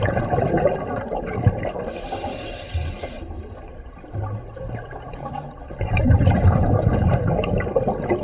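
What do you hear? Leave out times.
Scuba diver breathing through a regulator underwater: a short hiss on each inhalation.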